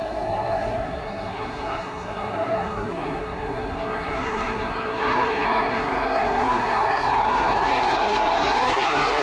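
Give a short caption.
Propeller engines of a formation of large-scale radio-controlled WW2 fighter models droning overhead, several engine tones overlapping.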